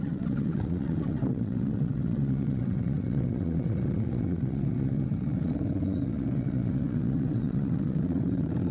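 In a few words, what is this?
motorcycle engine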